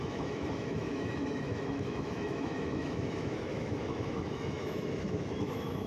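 Indian Railways passenger coaches rolling past at a level crossing, a steady loud rumble of wheels on the rails.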